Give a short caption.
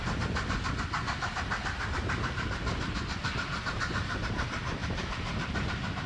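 Steam-hauled train behind locomotive 3801 running along the line: a steady rumble with wheel-on-rail noise that doesn't let up.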